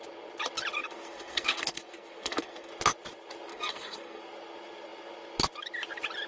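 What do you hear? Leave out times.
Wooden spoon stirring tomato juice in a plastic mixing bowl: irregular short squeaks and scrapes of the spoon against the bowl.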